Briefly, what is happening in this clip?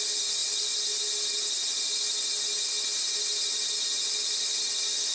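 CNC mill spindle running steadily while a boring tool takes a long cut down a sleeved motorcycle cylinder bore: a steady whine of several fixed pitches over a high hiss.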